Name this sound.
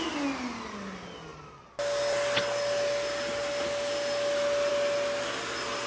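vacuum cleaner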